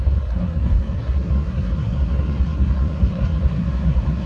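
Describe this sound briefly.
Inside the cabin of an Embraer E190 jet rolling along the runway after landing: a loud, steady low rumble from the wheels and airframe under the whine of its CF34 engines.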